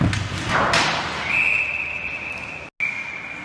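A thud and a short scrape, then an ice hockey referee's whistle blowing one long steady note for about two and a half seconds, stopping play. The note drops out for an instant partway through.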